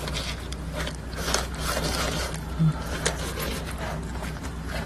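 Cat crunching dry kibble from a stainless steel bowl: faint, irregular crunches and clicks, one a little louder about three seconds in.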